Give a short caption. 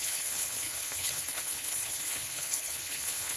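Slices of Spam sizzling and crackling in hot oil in a frying pan.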